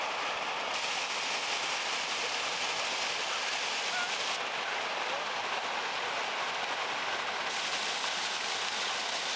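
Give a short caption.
River white water cascading over sandstone ledges at the head of a waterfall: a steady, loud rush of water.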